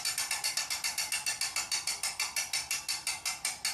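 A ratchet clicking steadily and quickly, about seven or eight even clicks a second.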